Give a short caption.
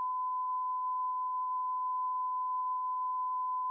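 Censor bleep: a steady 1 kHz sine tone held unbroken, blanking out a man's speech.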